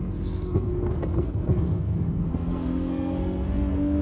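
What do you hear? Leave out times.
Infiniti G37's swapped-in VR30 twin-turbo V6, heard from inside the cabin while driving. The engine note climbs in pitch under acceleration several times, dropping back between pulls, with stretches of steady cruising in between.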